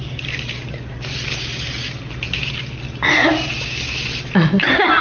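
Aerosol can of hydrating spring-water face mist spraying a fine mist: a soft hiss, then a longer, stronger hiss lasting about two seconds.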